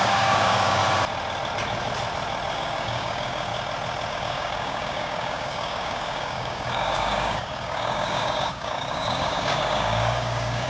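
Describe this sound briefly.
Heavy diesel tractor-unit engine working a loaded truck through deep mud, its pitch rising and falling with the revs.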